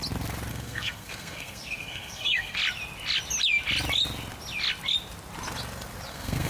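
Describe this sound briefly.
A flock of house sparrows chirping.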